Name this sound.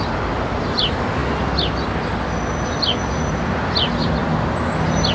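bird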